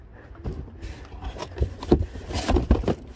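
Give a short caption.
Irregular rustling, crinkling and light knocks as food packets and plastic containers are handled and shifted about in a cardboard box.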